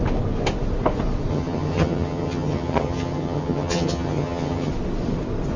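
Passenger train running, heard from inside the carriage: a steady low rumble with irregular sharp clicks and rattles.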